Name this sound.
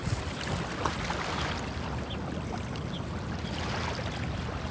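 sea waves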